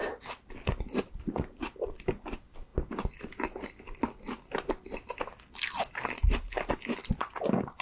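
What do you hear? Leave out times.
Close-miked eating sounds of a person biting and chewing a chocolate tart, the pastry shell crunching in repeated sharp bursts between the chewing.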